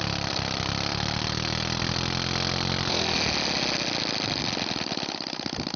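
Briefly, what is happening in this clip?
Small model hit-and-miss engine running with a rapid, steady clatter of ticks.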